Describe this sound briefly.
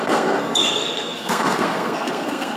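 Badminton doubles rally.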